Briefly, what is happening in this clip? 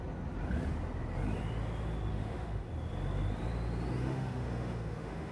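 Motor boat engine running steadily, with a high whine that rises and falls several times.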